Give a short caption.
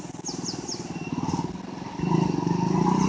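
Motorcycle engine running steadily while the bike is ridden across grass.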